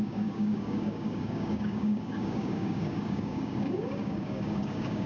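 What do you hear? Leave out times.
Cabin noise of a Boeing 777-300ER taxiing, heard from a window seat over the wing: the steady hum of its GE90 engines at taxi power and the rumble of the airframe rolling.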